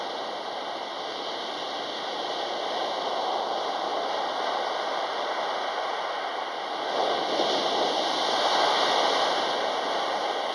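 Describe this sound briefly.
Sea surf breaking and washing up a pebble beach.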